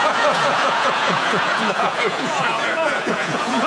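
Audience laughing, many voices at once, loud and sustained.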